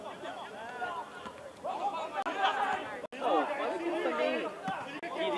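Indistinct conversation: several people's voices chatting.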